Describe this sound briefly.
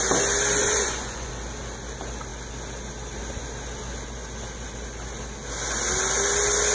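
Home mechanical ventilator pushing breaths through its tubing.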